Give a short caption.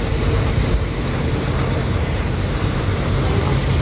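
Steady road traffic noise: cars running past on the road, with a constant low rumble.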